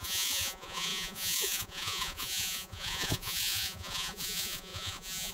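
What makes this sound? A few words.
rubbing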